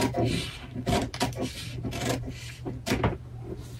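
Scissors cutting through pattern paper: a string of faint, irregular snips with a light paper rustle.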